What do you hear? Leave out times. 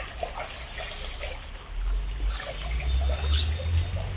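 Water trickling in a narrow ornamental garden channel, with scattered bird chirps.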